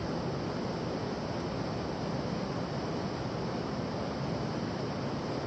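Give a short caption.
Fast-flowing stream water rushing steadily.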